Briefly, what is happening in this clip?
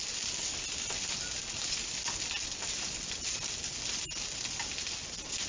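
Egg fried rice sizzling steadily in a frying pan, with frequent light clicks and scrapes as a slotted plastic turner stirs and turns it against the pan.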